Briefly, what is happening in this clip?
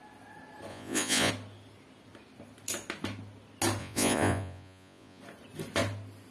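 Handling noise of electrical wire and small tools on a wooden table: scattered light clicks and rustles.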